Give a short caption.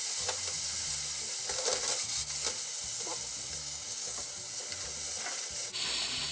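Water splashed into a hot frying pan of steamed yakisoba noodles, sizzling loudly as the noodles are tossed and loosened with wooden cooking chopsticks.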